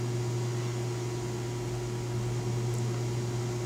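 Steady low electrical hum with a fainter higher tone over even background hiss: room tone.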